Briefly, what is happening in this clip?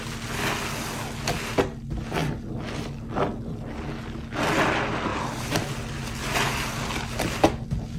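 A suds-soaked foam kitchen sponge squeezed and kneaded by rubber-gloved hands in a basin of thick detergent foam, with repeated wet squelching and swishing swells and a few sharp clicks.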